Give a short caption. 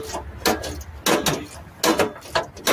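Ratchet wrench clicking in irregular runs of quick clicks as a bolt is tightened.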